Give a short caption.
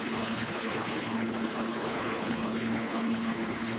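R160 subway train standing at an underground platform.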